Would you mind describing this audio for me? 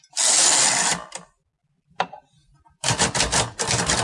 Typing and typewriter related sounds from a vintage 1960s Smith-Corona Corsair Deluxe typewriter. Typing at different speeds, return "bell", page crank, space bar, tab etc.